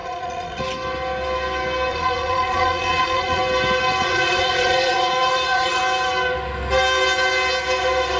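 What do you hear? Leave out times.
Union Pacific diesel locomotive's multi-note air horn blowing long and nearly unbroken, with a few brief breaks.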